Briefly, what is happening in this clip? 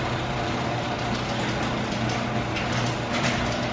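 A motor vehicle's engine running steadily: a constant low hum under an even, noisy rumble.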